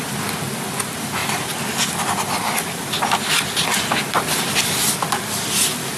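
Paper pages of a softcover photo zine flipped quickly by hand: a run of crisp rustles and sharp snaps, starting about one and a half seconds in and dying away near the end, as the zine is closed.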